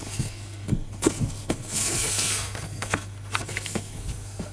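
Cardboard LP sleeves and paper inner sleeves being handled: light taps and clicks, with a sliding, rustling swish about two seconds in.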